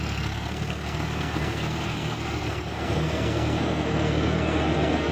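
Sonalika Supreme DI 50 RX tractor's diesel engine running steadily as the tractor drives through a flooded, muddy paddy field; it gets louder about two and a half seconds in.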